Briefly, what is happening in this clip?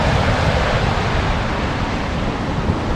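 Lake Michigan waves washing onto the shore below the bluff, a steady surf noise, with wind gusting on the microphone.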